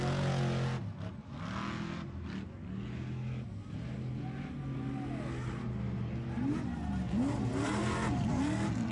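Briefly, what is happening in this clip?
Off-road race trucks running a dirt course, their engines revving up and down again and again through the corners.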